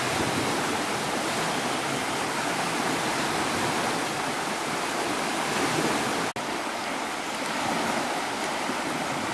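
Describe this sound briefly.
Steady rushing water noise, with two brief dips where the sound drops out for an instant.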